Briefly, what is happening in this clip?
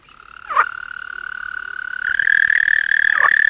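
A toad calling.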